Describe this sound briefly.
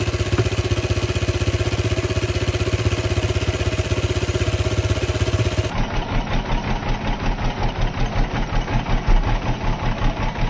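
1934 Harley-Davidson CAC speedway racer's single-cylinder alcohol engine running steadily.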